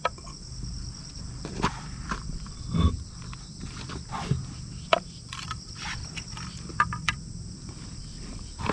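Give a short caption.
Crickets chirping steadily in the background.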